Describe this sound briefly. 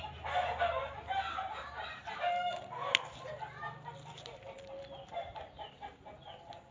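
Short animal calls, like clucking, repeat in the background throughout.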